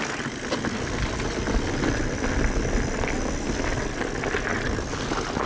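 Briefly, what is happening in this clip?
Riding noise from a mountain bike heard through a handlebar-mounted action camera: a steady rush of wind and tyres rolling over the road.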